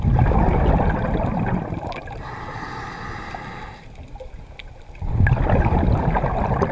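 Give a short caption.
Scuba diver breathing through a regulator underwater.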